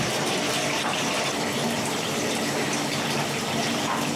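Water running steadily from a tap, with a few faint light clicks.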